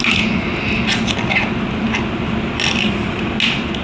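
Small plastic clicks and taps of LEGO minifigures being handled and set down on a hard floor: about half a dozen short, light clicks spread out over a few seconds.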